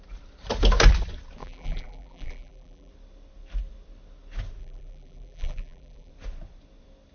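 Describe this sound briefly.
Argus monitor eating a chick: sharp clicks and knocks.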